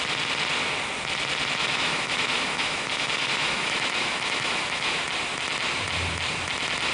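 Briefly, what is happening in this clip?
Many small loudspeakers sounding dense, overlapping rapid clicks: Arduino-driven Morse code pulses.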